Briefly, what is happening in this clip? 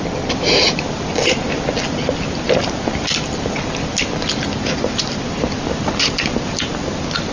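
Close-miked mukbang eating: a mouth chewing and biting paksiw milkfish belly fat, rice and a long green chili, with irregular wet smacks and sharp mouth clicks.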